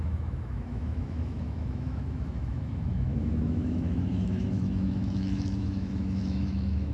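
Motor vehicle and road traffic noise: a steady low rumble, with a steady engine hum growing in about two and a half to three and a half seconds in.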